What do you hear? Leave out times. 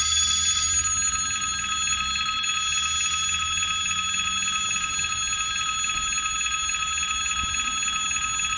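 Railway crossing warning bell ringing continuously on one steady pitch.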